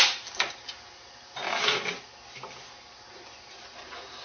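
Handling noise from a homemade Stirling engine's displacer cylinder assembly, thin copper sheet and glass, being picked up and set down on the bench: a few sharp scrapes and rattles at the start, another scrape about one and a half seconds in, then faint small taps.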